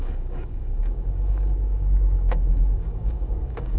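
Car cabin noise: low engine and road rumble as the car moves slowly through congested traffic, a little louder through the middle. A single sharp click about two and a half seconds in.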